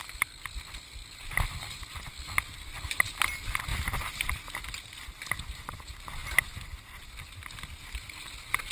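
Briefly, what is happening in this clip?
Mountain bike descending a rough forest trail at speed: a steady rush of tyre and air noise with constant rattling of the bike and many sharp knocks from bumps in the trail.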